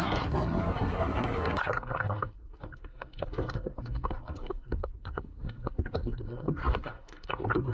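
Wind buffeting the microphone; as it eases about one and a half seconds in, water splashes and slaps irregularly against the kayak's hull in choppy water, with a gurgle here and there. The wind noise picks up again at the very end.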